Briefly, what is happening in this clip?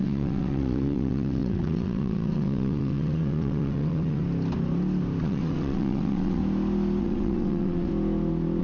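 A vehicle engine running steadily under way over a low rumble of road and wind noise.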